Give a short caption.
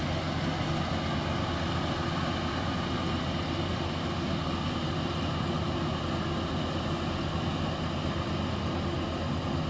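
Maxxi Bimo 102L rice combine harvester's engine running steadily under load as it harvests.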